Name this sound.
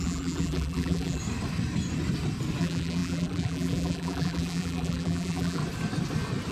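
passenger train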